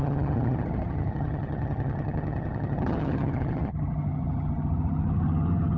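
Harley-Davidson Heritage Softail V-twin idling just after starting, breathing through an aftermarket Freedom Performance Sharktail exhaust. A brief louder burst comes about three seconds in, and the revs rise a little near the end.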